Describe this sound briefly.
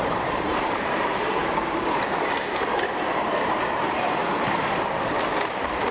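Plastic sport-stacking cups clattering as they are rapidly stacked up and down, a dense, fast stream of light clicks over steady background noise.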